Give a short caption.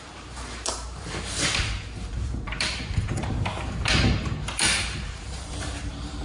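A door being handled: irregular sharp clicks and knocks.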